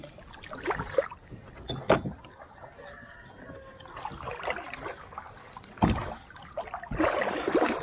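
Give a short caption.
Scattered knocks and clunks of gear against a plastic fishing kayak.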